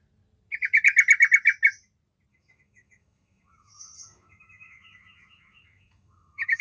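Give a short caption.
Yellow-vented bulbul (trucukan) calling.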